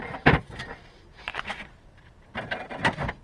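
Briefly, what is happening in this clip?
Irregular knocks, clicks and short scrapes of thin galvanised steel repair panels being handled and set in place against a car's rusty steel boot floor.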